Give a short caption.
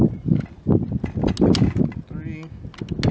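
Wind buffeting the microphone in strong low gusts, with scattered sharp clicks and knocks of a hand tool working on the rifle as its barrel is torqued back in.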